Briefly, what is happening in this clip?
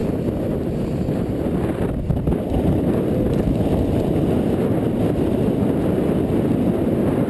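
Hurricane wind buffeting the camera microphone: a loud, steady low roar.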